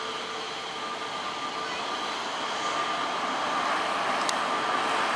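Boeing 777-300ER on final approach, its GE90-115B turbofans giving a steady jet rumble with a faint whine, growing louder as the airliner comes closer.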